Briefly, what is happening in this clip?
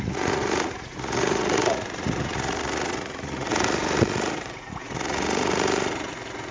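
Yamaha 90 outboard motor running with water rushing past the hull.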